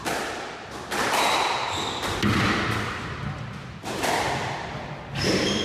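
Squash ball struck by rackets and hitting the court walls in a rally: about six sharp cracks with an echoing tail, the loudest about two and a half seconds in.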